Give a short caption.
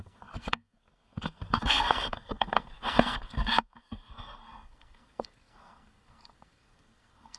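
Water splashing around a kayak, from paddle strokes and from a swimmer's front-crawl arm strokes alongside. A few sharp knocks from paddle handling come first.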